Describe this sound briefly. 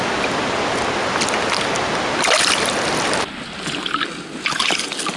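An Abant trout (Salmo trutta abanticus) in a landing net in shallow water: a steady wash of water sound.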